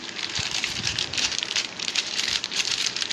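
Plastic snack packets crinkling and rustling as they are handled, a dense irregular crackle.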